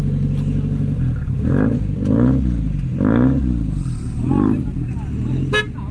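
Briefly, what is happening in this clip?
Lancia Delta HF Integrale's turbocharged four-cylinder engine idling steadily.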